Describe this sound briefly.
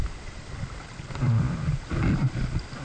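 River water sloshing and splashing against an inflatable tube right at the camera, in three faint bursts over a quiet background of flowing water.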